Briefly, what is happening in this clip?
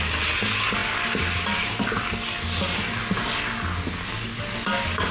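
Diced chicken breast sizzling in hot oil in an electric pressure cooker's inner pot on its sauté setting, stirred with a wooden spoon that scrapes and knocks against the pot several times.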